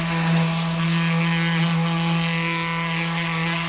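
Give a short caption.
Electric random orbital sander running steadily as it sands moss and grime off a utility box, its motor hum held level under the abrasive rubbing.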